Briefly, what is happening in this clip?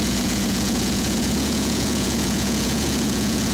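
Turbocharged air-cooled VW Type 1 flat-four drag engine (Geers build with roller cam and draw-through Holley carburettor) idling steadily and loudly.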